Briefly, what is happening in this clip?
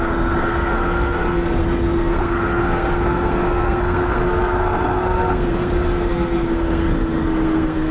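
Yamaha R15M's single-cylinder engine running steadily at cruising speed, heard from the rider's seat, with wind rumble on the microphone underneath.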